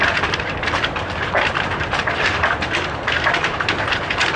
Parque das Nações, Lisboa, Portugal - Flags on the wind - Flags on the wind
Flapping flags on the wind. Recorded with a AT BP4025 stereo XY mic into a SD mixpre6.